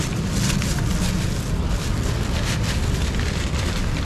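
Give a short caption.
Crinkling and rustling of the wrapping as a wrapped piece of grilled tuna is opened by hand, over a steady low rumble of outdoor wind or traffic noise.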